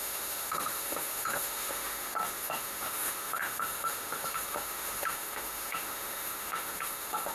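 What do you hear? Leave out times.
A wooden spoon stirs cooked chana dal into a stainless steel pot of fried courgette.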